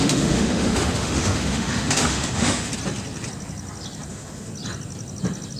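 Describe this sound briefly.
Wind buffeting the microphone.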